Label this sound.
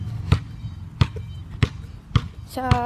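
basketball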